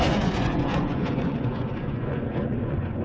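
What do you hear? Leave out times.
Multiple rocket launcher salvo.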